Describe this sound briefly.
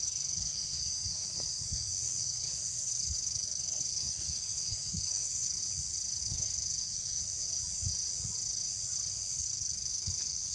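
Steady, high-pitched chorus of forest insects shrilling without a break, with a faint low rumble and a few soft ticks underneath.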